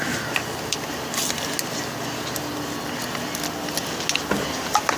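A few sharp clicks and taps from the plastic heater-hose quick-connect fitting and its clip being handled, the loudest two close together near the end, over a steady low hum.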